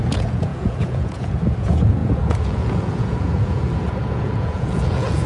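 Interior noise of a car cruising at highway speed: a steady low rumble of tyres and engine, with a few light clicks.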